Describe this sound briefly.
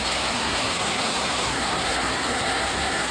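Steady, even hiss of falling water, like rain.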